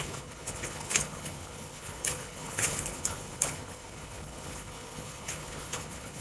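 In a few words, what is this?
tape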